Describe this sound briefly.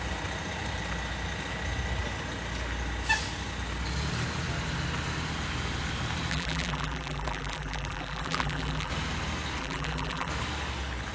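Diesel engine of a large tag-axle motorcoach conversion running steadily at low speed as the coach manoeuvres and drives off, with a few short air hisses from its air brakes.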